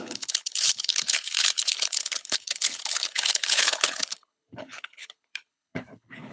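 Foil wrapper of a football trading-card pack crinkled and torn open in the hands: dense crackling for about five seconds, then a few short rustles.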